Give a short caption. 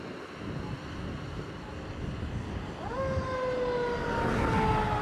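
Fire pumper's engine running as it pulls out.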